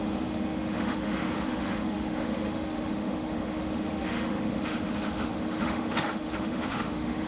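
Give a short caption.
Diesel engine of a JCB backhoe loader running steadily under load, with scattered sharp clanks and scrapes of the steel bucket against rock as it breaks up the hillside.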